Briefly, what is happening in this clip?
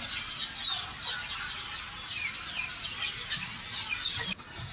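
Many small birds chirping busily and without pause, with a few sharp clicks and a couple of short falling cries scattered through.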